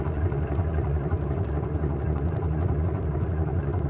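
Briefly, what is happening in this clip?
Engine of a heavy cable winch running steadily under load, with a faint steady whine over it, as it hauls a pipeline section across the riverbed.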